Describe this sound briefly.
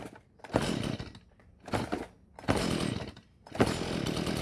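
Stihl two-stroke chainsaw being pull-started.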